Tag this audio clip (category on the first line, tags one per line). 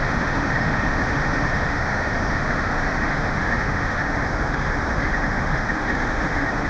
Soundscapes > Nature
data-to-sound
nature
raspberry-pi
soundscape
alice-holt-forest
modified-soundscape
Dendrophone
weather-data
sound-installation
phenological-recording
field-recording
natural-soundscape
artistic-intervention